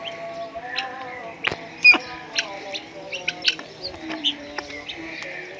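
Parrots giving short, sharp chirps and squawks at irregular intervals, with one loud squawk about two seconds in and a sharp click just before it.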